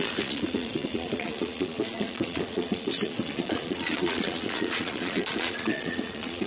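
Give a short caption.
Thick kadhi bubbling in a pan on the stove: a dense, steady run of soft plops and pops, with a few sharper clicks.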